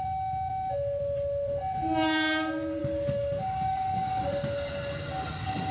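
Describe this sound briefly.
Level-crossing warning alarm alternating steadily between two tones.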